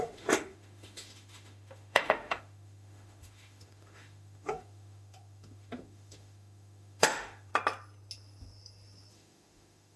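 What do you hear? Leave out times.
Metal pans being handled and set down on a glass hob and worktop: scattered knocks and clinks of cookware.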